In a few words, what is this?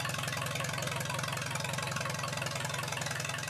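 tractor engine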